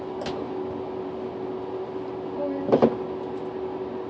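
Foam squishy toys being rummaged through and knocked about in a bathtub, with a few short clicks and a couple of sharper knocks about three seconds in, over a steady hum.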